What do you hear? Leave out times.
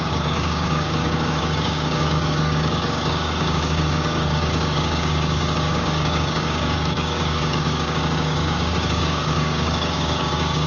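Outrigger boat's (bangka's) engine running steadily under way, an unbroken even drone.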